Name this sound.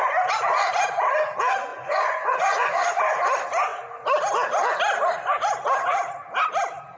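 dog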